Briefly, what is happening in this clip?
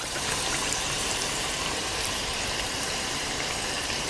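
Pastry turnovers frying in a saucepan of hot oil.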